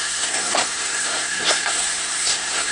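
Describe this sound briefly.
Scattered light clicks and taps of a projector lens, a small cleaning bottle and tools being picked up and set down on a workbench.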